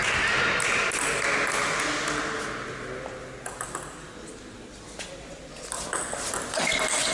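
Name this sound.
table tennis ball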